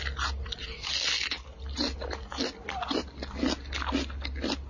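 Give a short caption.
Someone biting into and chewing crisp fruit.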